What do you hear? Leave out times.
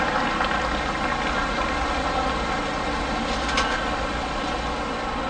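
Steady hum of a large cruise ship's machinery running while it lies moored before departure: a constant drone made of many fixed tones over a low rumble.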